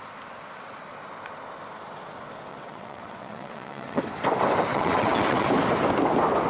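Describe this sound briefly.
A heavy truck driving over a road grade crossing.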